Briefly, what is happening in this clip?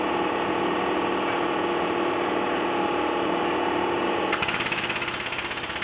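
Air-over-hydraulic pump of a shop press chattering in a fast, even pulse as the ram flattens a red-hot steel plate.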